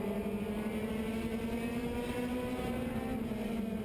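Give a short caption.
Stadium stock car engine at racing speed, heard on board.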